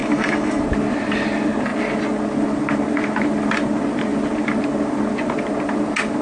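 A steady electrical hum with a few faint clicks, and one sharper click about six seconds in.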